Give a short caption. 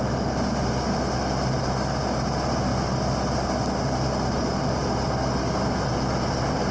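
Komatsu PC78 excavator's diesel engine running steadily during a test run.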